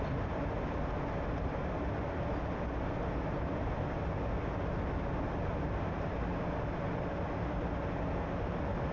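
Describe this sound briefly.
Steady flight-deck noise of a Gulfstream G150 business jet in flight: a constant rush of airflow over the cockpit with a low hum from its Honeywell TFE731 turbofan engines.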